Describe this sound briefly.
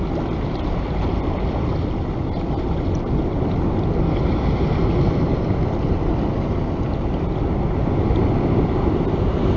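Sea waves washing in on a rocky shore.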